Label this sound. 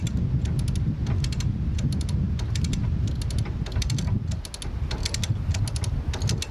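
come-along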